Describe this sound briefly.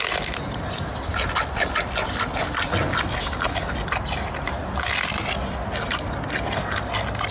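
Giant panda biting and chewing sugarcane: about six sharp, loud crunches as it bites off pieces, with quieter crackly chewing clicks in between.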